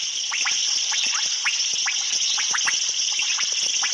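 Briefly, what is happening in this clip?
Night chorus of frogs and insects at a waterhole: a steady high-pitched trill, with many short frog calls popping over it throughout.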